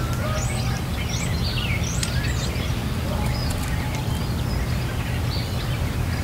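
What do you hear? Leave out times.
Outdoor background of scattered bird chirps over a steady low rumble.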